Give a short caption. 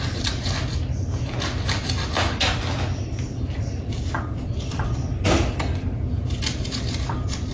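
Knife chopping a lime into small pieces on a plastic cutting board: irregular light taps, with four sharper knocks spread through.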